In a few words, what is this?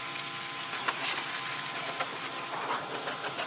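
pressure washer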